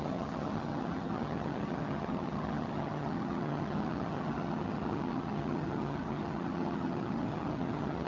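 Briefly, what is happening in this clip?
River water rushing over a shallow, stony riffle: a steady, even rush.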